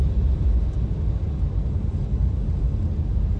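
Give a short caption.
Low, steady rumble of a car's engine and tyres on the road, heard from inside the cabin while driving.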